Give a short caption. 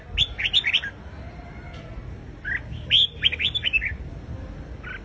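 Red-whiskered bulbul singing: loud, quick phrases of short whistled notes that sweep up and down, broken by brief pauses.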